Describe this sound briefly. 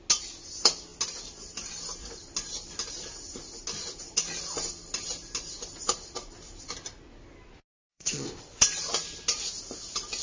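A metal spatula stirs and scrapes dry moong dal around an iron kadai as it roasts, a dense rapid scratching with clinks of metal on metal.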